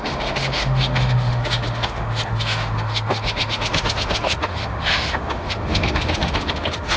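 Yellow plastic spreader mixing lightweight body filler and cream hardener on a paper mixing board: a run of short, irregular scraping strokes as the paste is scraped and folded.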